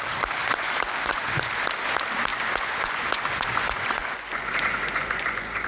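Audience applauding, with loud evenly spaced claps standing out at about three and a half a second. The claps stop about four and a half seconds in and the applause dies away.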